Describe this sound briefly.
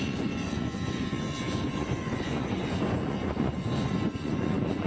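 Radio-controlled model helicopter in flight, its motor and rotor running steadily.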